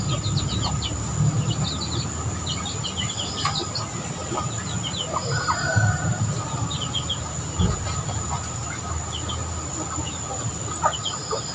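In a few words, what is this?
chicken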